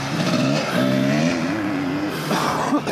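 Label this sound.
dirt bike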